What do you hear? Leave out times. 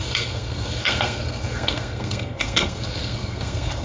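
Socket ratchet on an extension snugging the lug bolts of a tractor's front wheel.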